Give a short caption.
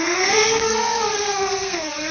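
DJI Mavic Air quadcopter's motors and propellers spinning up for takeoff.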